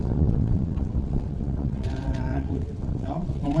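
A single held call, steady in pitch and about half a second long, two seconds in, over a low steady rumble.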